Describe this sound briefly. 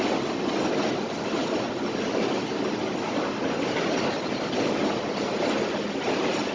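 R32 subway train running on the elevated steel structure of the J line overhead: a loud, steady noise of steel wheels on the el that holds throughout.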